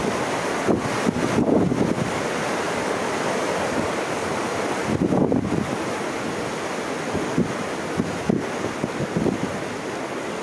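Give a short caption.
Strong tropical-storm wind gusting over the microphone with irregular buffeting, over a steady rush of surf breaking on the shore.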